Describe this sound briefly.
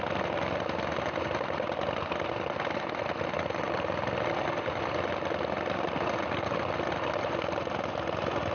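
Small plastic cruiser skateboard's wheels rolling over an interlocking concrete paver road.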